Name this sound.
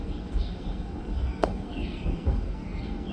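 bird pecking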